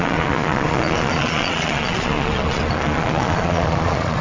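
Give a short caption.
Road traffic: a coach bus approaching with a motorcycle just ahead of it, steady engine and tyre noise that swells as they draw near.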